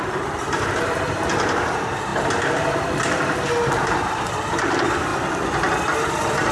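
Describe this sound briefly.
BT electric reach truck driving and manoeuvring: its electric motor whines, rising and falling in pitch, over a steady rumble, with scattered clicks and knocks.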